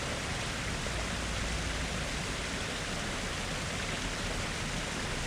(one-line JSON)
{"title": "Marin County, CA, USA - Fern Creek - Muir Woods", "date": "2016-01-12 14:40:00", "description": "Recorded with a pair of DPA 4060s and a Marantz PMD661", "latitude": "37.91", "longitude": "-122.58", "altitude": "150", "timezone": "America/Los_Angeles"}